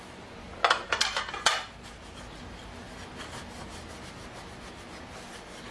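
Cloth towel rubbing over removable nonstick waffle-maker plates, with a short run of four or five hard clanks about a second in as the plates are handled and knock together.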